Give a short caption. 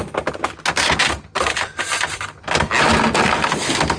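A molded plastic dash cap being pressed down and shifted by hand over a truck dashboard: many short plastic knocks and clicks, with stretches of rubbing and creaking as it is worked into place.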